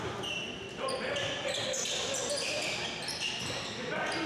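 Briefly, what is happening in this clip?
Basketball game sounds in a gym: the ball bouncing on a hardwood court, brief high sneaker squeaks and players' voices, all echoing in the large hall.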